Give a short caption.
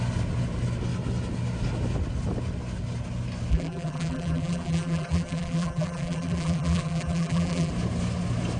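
Kincaid 8-XP plot combine running steadily while harvesting, a constant engine drone under the clatter of its threshing machinery.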